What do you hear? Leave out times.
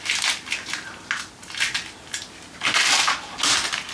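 Paper crinkling and rustling in a small child's hands, in irregular scrunches.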